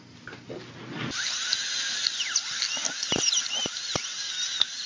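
High-speed dental handpiece (air-turbine drill) starting about a second in with a loud, high-pitched whine whose pitch wavers up and down as the bur works on the tooth root, with several sharp clicks scattered through it.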